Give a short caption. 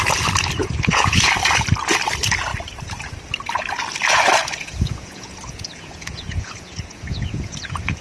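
Irregular sloshing, splashing and squelching of bare feet and hands working in shallow muddy water.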